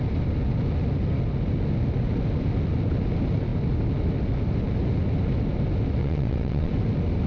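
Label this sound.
car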